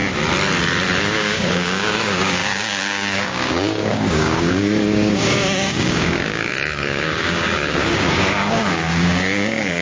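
Youth motocross bikes racing on a dirt track, their engines revving with the pitch rising and falling again and again as riders open and close the throttle.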